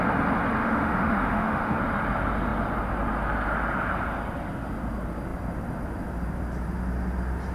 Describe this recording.
one minute for this corner: Za tremi ribniki and Terčeva ulica